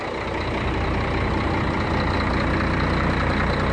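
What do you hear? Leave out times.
Scania 114 G 380 truck's 11-litre straight-six diesel idling steadily.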